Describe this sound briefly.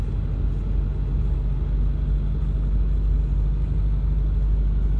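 Car engine and tyre noise heard from inside the cabin while driving along a tarmac lane: a steady low rumble with an even engine hum.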